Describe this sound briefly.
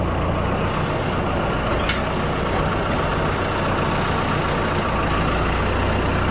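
John Deere 5100R tractor's diesel engine running steadily as the tractor drives, with a constant low hum and a few faint clicks.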